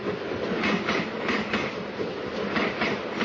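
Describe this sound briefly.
Train running along the track.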